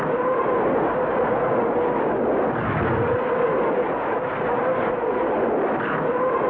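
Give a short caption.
Soviet Katyusha truck-mounted rocket launcher firing a salvo: a loud, continuous wavering howl of rockets.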